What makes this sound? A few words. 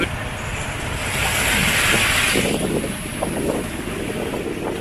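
wind and water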